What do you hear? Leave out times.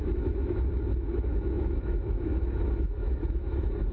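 Wind rushing over a handlebar-mounted GoPro's microphone during a fast road-bike descent, with the tyres running on asphalt: a steady, loud, low rumble.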